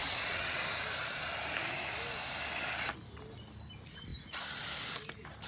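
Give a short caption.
Coil-cleaning foam gun spraying foaming cleaner onto an evaporator coil.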